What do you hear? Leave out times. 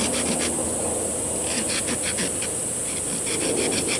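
Small folding-knife saw blade rasping through a standing sapling, in three short spells of quick back-and-forth strokes.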